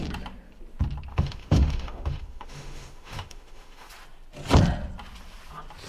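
Irregular dull thunks and knocks as a long ribbed ceiling panel is pushed and bumped up against the ceiling framing by gloved hands to squeeze it into place, the loudest knock about four and a half seconds in.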